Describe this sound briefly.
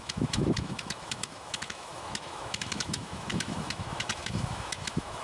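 Green Parade candle, a multi-shot firework candle, firing green stars in quick succession: a dense run of sharp pops and cracks.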